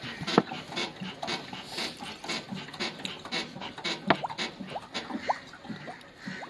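Diesel glugging out of a plastic bottle into a tractor's fuel tank: a quick, uneven run of glugs with short rising gurgles as air bubbles back into the bottle.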